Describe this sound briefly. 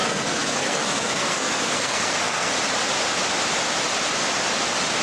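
Sea surf washing up a sandy beach, a steady rushing of small breaking waves.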